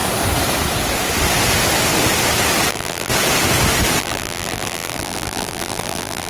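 Waterfall pouring into a rock plunge pool: a steady rush of falling water that grows slightly fuller about one and a half seconds in.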